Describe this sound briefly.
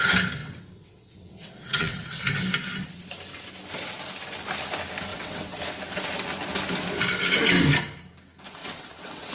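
Newspaper rustling and crinkling as it is handled and folded to tip sieved powder into a steel frying pan, with scattered clinks and knocks of metal cookware on the counter.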